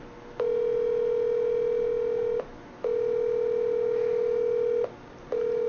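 Outgoing-call ringback tone played through a smartphone's speaker: a steady beep that sounds three times, each about two seconds long with short gaps, starting about half a second in. It signals that the call is ringing at the other end and has not been answered yet.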